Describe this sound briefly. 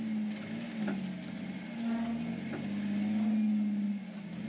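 Jeep engine and drivetrain heard from inside the cabin while crawling over slickrock.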